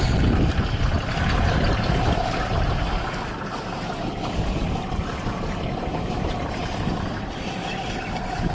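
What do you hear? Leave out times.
Wind buffeting the microphone over the sound of water and a boat at sea, with a steady hum underneath.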